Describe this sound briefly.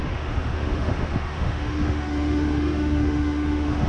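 Haines Hunter 550C's boat engine running steadily at low revs while under way: an even low hum with a held droning tone above it, with no revving.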